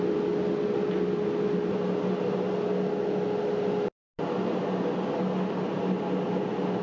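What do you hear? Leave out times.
DWC5100 4×8 ft CNC router running, its spindle cutting a sheet with steady machine noise and a constant hum.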